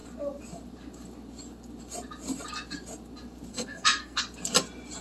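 Fingers rubbing and scraping dry spice powder around a ceramic plate: faint, irregular scratching, with a few sharper clicks against the plate about four to five seconds in.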